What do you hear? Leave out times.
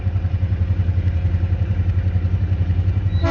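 TasRail diesel locomotives working hard up a grade, a low engine drone that grows steadily louder as the train approaches.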